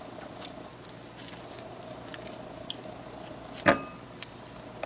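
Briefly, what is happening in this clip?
A kitchen knife cutting grapefruit segments out of their membranes, with faint small clicks and ticks over a steady faint hum.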